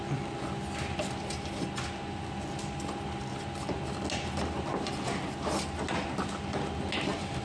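Clicks, taps and rustling as hands work a printer's squeeze pump free from its mount and tubing among the cables, with several sharp plastic clicks in the second half. A steady electrical hum runs underneath.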